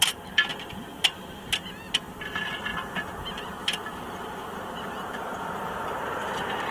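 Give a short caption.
Sharp metal clinks and rattles as a steel lid-lifter frame is hooked onto a cast iron Dutch oven lid heaped with charcoal and the lid is raised: a quick run of clinks.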